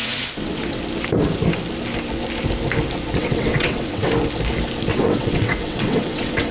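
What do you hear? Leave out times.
Veal shanks sizzling in a stainless steel pan, a dense, steady frying hiss.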